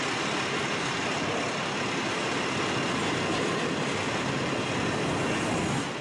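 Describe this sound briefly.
Double-stack intermodal well cars of a BNSF freight train rolling past, with the loud, steady noise of steel wheels on the rails and the cars rattling.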